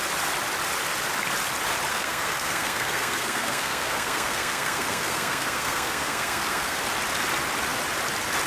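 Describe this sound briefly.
Small woodland stream running with a steady rush of water, broken by a few faint clicks of twigs and dead leaves being handled.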